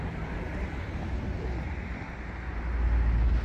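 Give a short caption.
City road traffic going past: a steady rushing wash of car noise.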